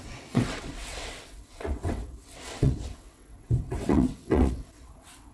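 Irregular wooden knocks and bumps as the bent plywood side of a boat-shaped cradle is handled and worked with a pointed hand tool, with a brief scrape after the second knock. The sharpest knock comes about four and a half seconds in.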